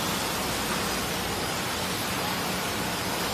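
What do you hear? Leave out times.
Automatic door sanding machine running, its rotating heads of abrasive sanding strips working over a wooden door panel: a steady even hiss over a motor hum that drops in and out.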